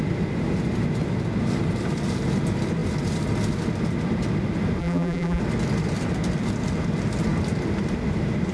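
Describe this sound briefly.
Steady cabin roar of a Boeing 737-8200 on approach with flaps extended: engine and airflow noise heard from a window seat, deep and even, with a thin steady whine above it.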